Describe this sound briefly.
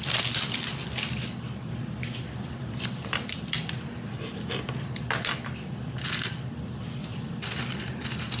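Crinkling and rustling from handling things off the table.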